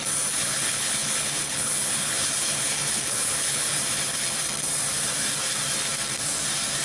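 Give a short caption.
CO2 laser cutting machine running as it cuts 0.3 mm brass sheet: a steady hiss over a low hum.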